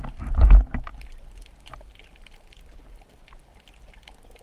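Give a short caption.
Underwater ambience on a coral reef: a steady muffled water hiss with scattered faint clicks.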